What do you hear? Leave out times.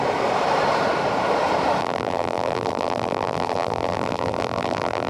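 Steam locomotive Scots Guardsman, an LMS Royal Scot class 4-6-0, passing slowly with a train of coaches.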